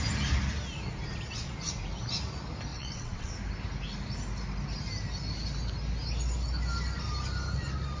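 Birds chirping and calling, a scatter of short gliding calls, over a steady low rumble.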